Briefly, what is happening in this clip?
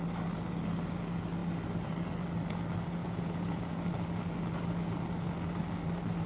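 A steady low hum over a constant hiss.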